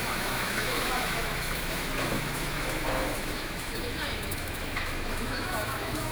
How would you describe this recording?
In the restaurant, Traffic Sound